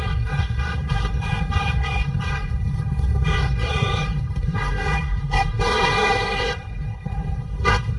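Vehicle horns honking: a run of rapid short toots for the first few seconds, then several longer honks, over the steady low rumble of a vehicle driving slowly.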